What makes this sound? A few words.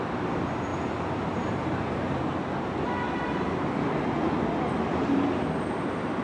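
bus air brake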